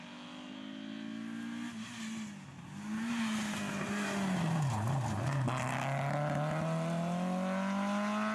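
Rally car engine at high revs: the revs climb, drop at a gear change, sink low around the middle, then rise steadily as the car accelerates hard. It gets much louder about three seconds in and cuts off suddenly at the end.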